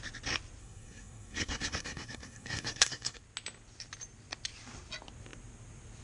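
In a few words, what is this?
scraping stone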